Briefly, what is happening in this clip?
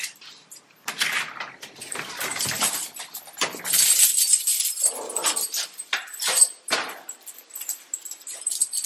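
Cavalier King Charles spaniels whining and whimpering in short, uneven bursts, with their collar tags and leash clips jingling.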